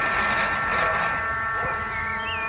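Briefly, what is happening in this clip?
Distant industrial machinery running steadily, a drone carrying two steady high whining tones.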